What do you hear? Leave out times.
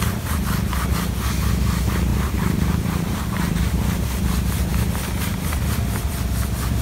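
Domestic cat purring steadily and softly as a wire massage roller rubs over its fur.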